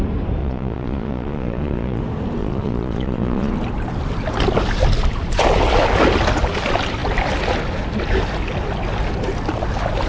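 Wind rumbling on the microphone over moving water, with a louder stretch of water sloshing and splashing about four and a half seconds in.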